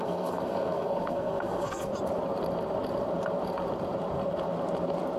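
Bicycle rolling along a rough asphalt lane: steady tyre and riding noise picked up by the bike-mounted camera, with a constant hum and scattered small rattles and clicks.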